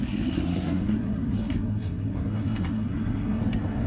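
Steady low rumble of race car V8 engines running, with a few light ticks over it.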